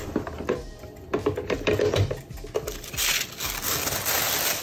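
A plastic waffle maker handled by hand: a scatter of knocks and clicks as its lid is lifted open, the loudest about two seconds in. In the last two seconds, packaging rustles and crinkles steadily.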